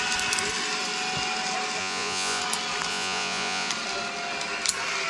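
Zipline trolley pulleys running along a steel cable: a steady whir with a thin high hum that slowly falls in pitch.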